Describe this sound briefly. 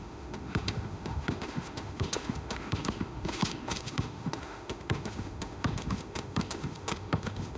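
Basketball dribbled on an asphalt court.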